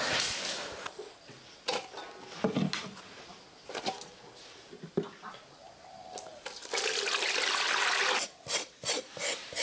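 Water pouring and splashing. One rush stops about a second in, a few knocks follow, and a second rush comes from about seven seconds, breaking into short splashes near the end.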